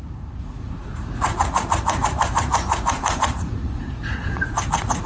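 An Indian ringneck parrot making a soft, rapid clicking series, about eight clicks a second for two seconds, then a fainter scattering of clicks near the end.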